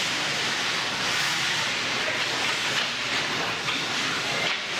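Steady hissing ambience of an ice hockey rink during play, with no distinct events standing out.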